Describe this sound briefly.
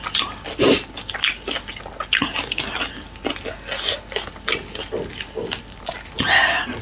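Close-miked chewing of a crunchy shredded carrot and papaya salad: irregular crunches and wet mouth clicks, with a few louder bites.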